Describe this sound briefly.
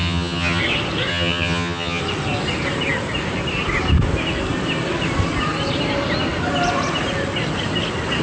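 Outdoor ambience: birds chirping over a steady background noise.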